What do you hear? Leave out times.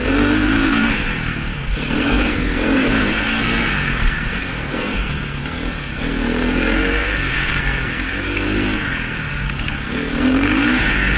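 Dirt bike engine running under a trail rider, its pitch rising and falling over and over as the throttle is opened and closed, heard from a helmet-mounted camera.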